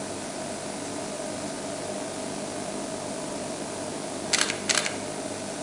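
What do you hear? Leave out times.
Steady low hum with a faint hiss, broken by three short clicks.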